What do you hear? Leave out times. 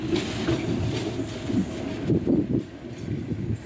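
Freight train's steel-wheeled hopper wagons rolling past: a steady rumble with sharp clicks as the wheels cross rail joints.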